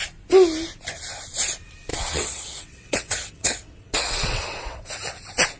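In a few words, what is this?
child voice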